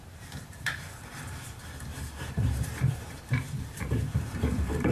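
Old shower head being twisted off the threaded shower arm by hand. A couple of sharp clicks come first, then, from about halfway, a run of short low rubbing, creaking bursts as the head turns on its threads.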